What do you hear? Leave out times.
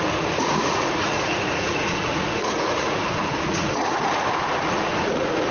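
Tennis rally on an indoor clay court, the racket-on-ball hits and footsteps lying under a loud, steady rushing noise that fills the whole stretch.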